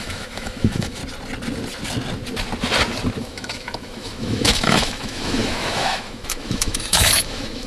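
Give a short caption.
Handling noises in a cramped truck-bed camper: fabric rustling with scattered clicks, clinks and knocks as shoes come off and belongings such as a wallet are set down.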